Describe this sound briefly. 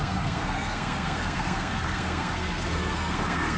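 Steady machinery noise: a low drone under an even rush, unchanging throughout.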